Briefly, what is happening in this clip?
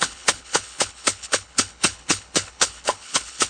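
Steel striker struck repeatedly against a flint to throw sparks for lighting char cloth.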